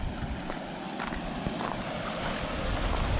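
Footsteps on the loose gravel and stones of a creek bank. The faint crunching steps come roughly every half second over a steady low hiss of outdoor background noise.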